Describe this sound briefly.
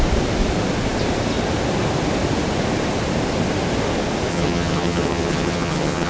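Steady, even rushing noise of outdoor background.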